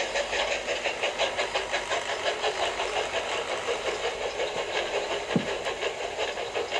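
A model tank engine running along the track, a fast even pulsing rhythm that starts abruptly as it pulls away, with one brief knock about halfway through.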